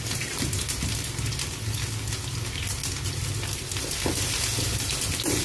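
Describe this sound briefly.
Flour-coated baby corn frying in a pan.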